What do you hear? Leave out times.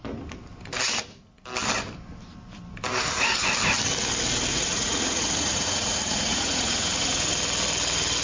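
Knocks and clatter of tools handled on a sheet-metal furnace cabinet.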